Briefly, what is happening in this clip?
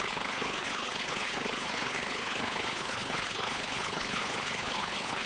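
Small engine of a walk-behind tiller running steadily under load.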